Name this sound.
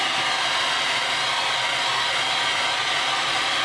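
heat gun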